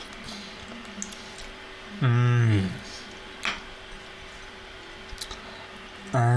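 Metal spoon clicking and scraping against a bowl while eating ice cream, with one sharp click a little past halfway. Twice, about two seconds in and at the very end, a man gives a short hum of enjoyment that falls in pitch.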